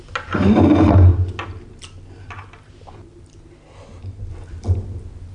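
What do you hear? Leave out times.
Close-up chewing of a mouthful of fried tempeh and rice, with soft wet mouth sounds and scattered small clicks.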